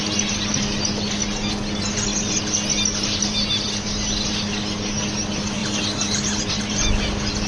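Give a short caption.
A flock of caged finches, Gouldian and zebra finches among them, chirping constantly with many short, high, overlapping calls.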